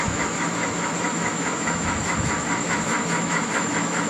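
Steady mechanical hum and hiss from a small running machine, with a constant high whine and a fast, even pulsing.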